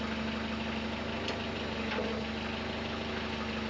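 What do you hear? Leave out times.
An engine running at a steady speed.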